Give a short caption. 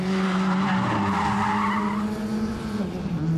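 Renault Clio's four-cylinder engine revving hard and dropping repeatedly through a slalom, with gear changes, and tyres squealing in the turns.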